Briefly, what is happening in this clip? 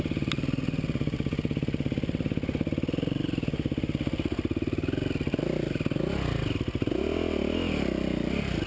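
Dirt bike engine revving up and down constantly as the throttle is opened and closed on a rough, steep trail.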